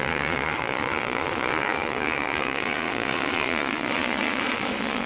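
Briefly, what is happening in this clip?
Airbus A350 jet airliner touching down.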